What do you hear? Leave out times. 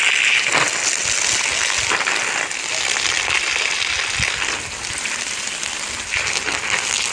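A stream of water from a garden hose splashing onto plastic mulch sheeting and strawberry plants: a steady hiss and patter with a few sharper splats.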